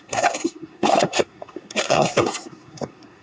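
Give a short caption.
Crinkling and crackling of plastic shrink wrap as a sealed trading-card box is handled, in three short bursts, with a few sharp clicks around them.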